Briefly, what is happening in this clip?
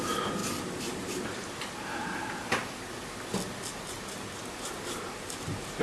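Shavette razor scraping stubble off a gel-lathered scalp in short strokes, a fine crackling rasp as the blade cuts the hair.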